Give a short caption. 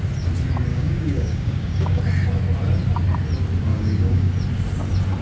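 Aseel chickens clucking over a steady low hum.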